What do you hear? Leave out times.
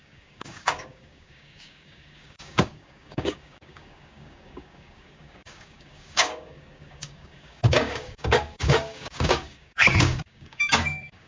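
Close-up handling sounds of plastic bottles and household packaging: scattered clicks and knocks of bottles and caps.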